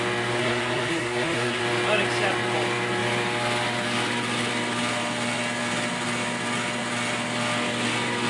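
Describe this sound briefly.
Armstrong Magic-Pak heat pump running: a steady, very loud mechanical hum and rush with several constant tones, holding at 92 dB on a sound level meter close to the unit.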